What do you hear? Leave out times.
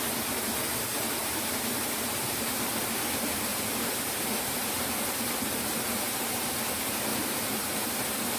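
Steady rushing of a rocky mountain stream, running evenly throughout.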